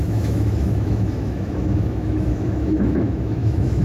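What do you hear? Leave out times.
Siemens Nexas electric suburban train running with a steady low rumble of wheels on track.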